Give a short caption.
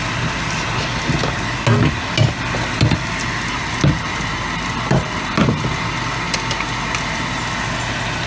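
Kitchen cookware and utensil noises: a handful of sharp clicks and knocks over a steady hiss.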